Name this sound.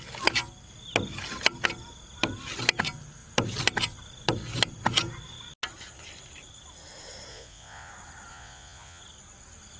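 cutlery on tray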